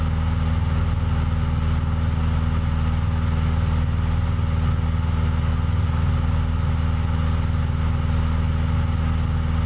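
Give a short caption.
Cessna 172's piston engine and propeller running steadily in flight, a constant low drone, heard from a camera mounted on the outside of the aircraft.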